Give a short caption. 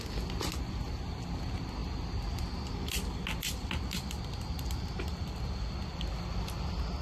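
Firewood burning in a steel fire pit, crackling with scattered sharp pops at irregular intervals, a few of them close together.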